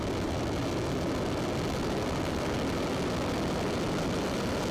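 Long March 2D rocket's first-stage engines firing at liftoff: loud, steady exhaust noise.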